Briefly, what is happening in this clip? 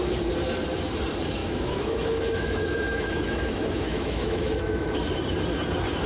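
A power sander running steadily, its whir shifting slightly in pitch.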